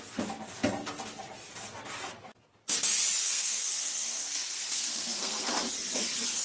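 A paper towel rubbing over bare sheet-steel, then about three seconds in a compressed-air blow gun starts with a sudden, steady hiss, blowing the freshly cleaned fender panel dry.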